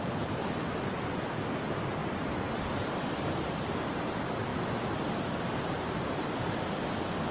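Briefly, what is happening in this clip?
Whitewater river rapids rushing over rocks: a steady, unbroken rush of water.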